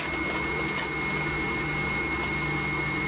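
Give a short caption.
Cabin noise inside a McDonnell Douglas MD-90 taxiing: the steady rush and whine of its rear-mounted IAE V2500 turbofans at idle, with a high steady tone over a low hum.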